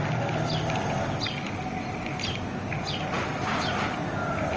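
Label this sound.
bird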